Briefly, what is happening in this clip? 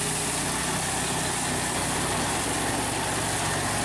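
Quad bike pushing a front-mounted RAMMY grass mower that has its own small petrol engine, the engines running steadily as it mows.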